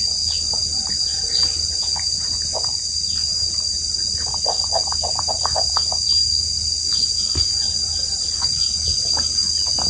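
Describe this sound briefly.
Steady high-pitched insect chorus, an even drone of insects, with scattered short clicks and ticks throughout.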